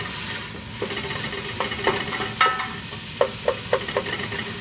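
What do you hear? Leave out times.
Chopped onions and red bell peppers sizzling in olive oil in a stock pot on high heat.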